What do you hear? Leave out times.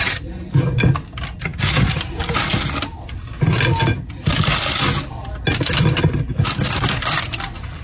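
Cookies being lifted by hand off a paper-lined baking tray and set down on a ceramic plate.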